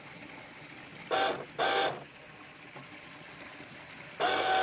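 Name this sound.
RC boat motor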